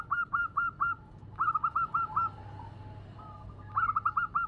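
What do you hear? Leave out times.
Zebra dove (perkutut) calling.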